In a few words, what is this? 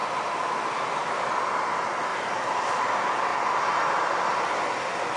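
jet engine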